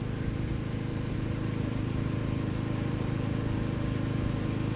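A 4x4's engine running steadily, driving the alternator that powers an arc welder.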